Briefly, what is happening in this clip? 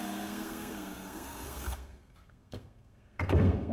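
Cordless drill running in reverse to back screws out of wooden boards.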